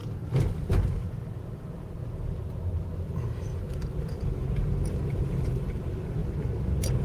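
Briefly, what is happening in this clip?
Car in motion heard from inside the cabin: a steady low engine and road rumble.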